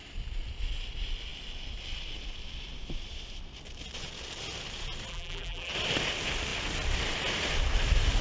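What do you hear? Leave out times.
A Funke '1000 Smaragde' mini firework fountain burning.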